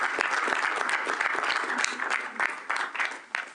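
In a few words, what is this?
applause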